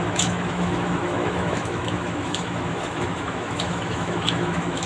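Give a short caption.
Mukbang eating sounds: chewing of chicken adobo and rice, with scattered short clicks of utensils and dishes, over a steady low hum.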